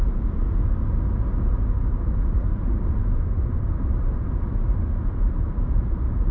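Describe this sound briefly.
Car driving on the open road: a steady low rumble of tyres and engine.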